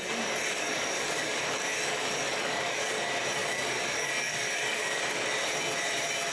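A machine running steadily with a rushing noise and a faint high-pitched whine, starting abruptly.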